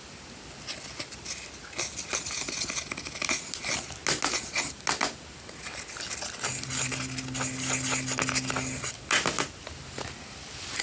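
Plastic tool scraping and digging pressed powder eyeshadow out of a palette pan, a dry scratchy crumbling sound, with a few sharp clicking taps against the palette.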